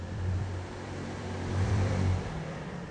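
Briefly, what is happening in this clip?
A motor vehicle passing close by.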